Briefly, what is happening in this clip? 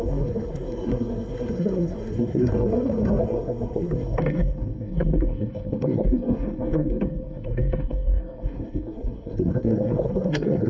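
Underwater sound on a scuba dive: bubbles gurgling and rumbling over a steady hum carried through the water.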